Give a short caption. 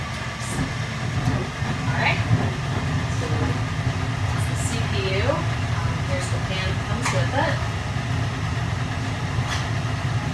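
Light clicks and rustles of a small cardboard box, a stock CPU cooler's packaging, being handled and opened, over a steady low hum.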